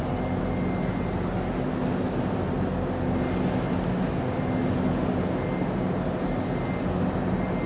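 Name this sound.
electric locomotive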